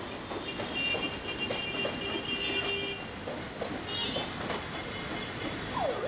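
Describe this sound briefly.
Passenger train coaches rolling past on the track, a steady running noise with intermittent high squeals.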